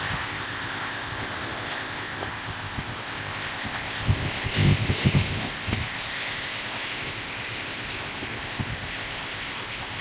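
A steady hiss of heavy rain and floodwater churning around the wheels of cars wading through a flooded road, over the low rumble of a car driving slowly.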